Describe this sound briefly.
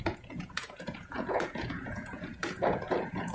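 Rain dripping and splashing in an uneven patter of sharp ticks.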